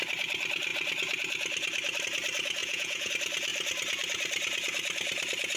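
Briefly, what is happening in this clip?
Old 16 hp Petter diesel engine running steadily at constant speed with a rapid, even beat, driving a tubewell pump by flat belt. The engine is in bad condition.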